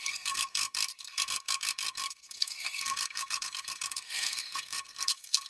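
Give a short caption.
Steel chisel clicking, knocking and scraping against a microwave oven transformer's laminated iron core as its secondary coil and magnetic shunts are forced out: rapid, irregular sharp metallic clicks with short scrapes between them.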